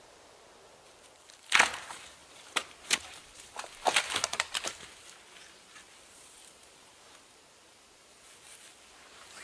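Dry wood cracking and snapping. One loud crack comes about one and a half seconds in, two more follow about a second apart, then a quick run of cracks about three and a half seconds in.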